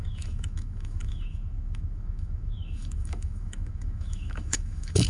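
Hand crimping tool squeezing an insulated butt connector onto a wire, with small clicks and wire-handling noises and a louder sharp crackle about five seconds in, over a low steady hum.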